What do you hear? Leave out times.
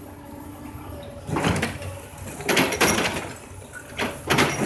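Komatsu 200 excavator running under load while its bucket tears into a wood-frame house: the engine drones steadily under a string of crashes and cracks of breaking lumber and falling debris, a dozen or so separate impacts.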